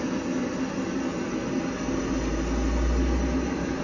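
Small handheld gas torch flame hissing steadily as it is passed over wet acrylic paint to pop air bubbles, with a low rumble swelling for a second or so about one and a half seconds in.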